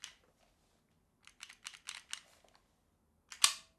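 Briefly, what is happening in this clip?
Airsoft pistol being drawn from and snapped back into a CTM AAP01 nylon speed holster: about seven sharp plastic clicks as the pistol seats and releases, with lighter rattling clicks between them.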